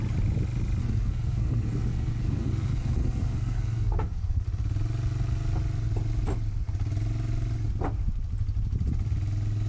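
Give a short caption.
Yamaha Bear Tracker ATV's single-cylinder engine running steadily at low speed as the quad is eased up a ramp onto a minivan roof.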